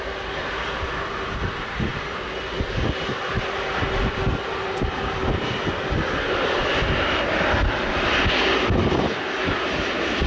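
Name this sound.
jet engine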